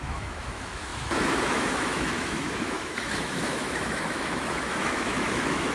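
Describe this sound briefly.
Ocean surf breaking and washing up a sandy beach, with wind rumbling on the microphone.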